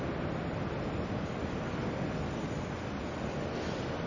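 Jet engines of an Airbus A380 airliner running as it rolls on the runway: a loud, steady rushing noise.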